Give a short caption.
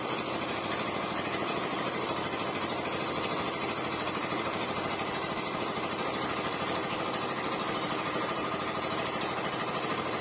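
Small engine on a bamboo outrigger fishing boat, running steadily at constant speed.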